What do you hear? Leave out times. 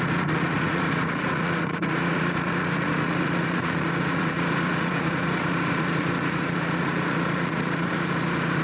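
Steady engine-like mechanical drone with a low hum, like machinery idling.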